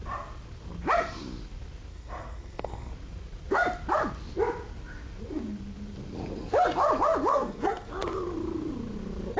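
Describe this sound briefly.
A pug barking in repeated bursts of several quick, high barks.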